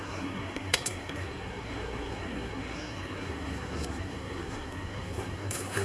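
A child eating noodles with a fork from a plastic bowl: a few faint clicks of the fork and soft slurps, a second in and again near the end, over a steady low hum.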